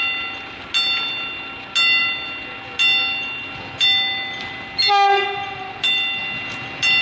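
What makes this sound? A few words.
level crossing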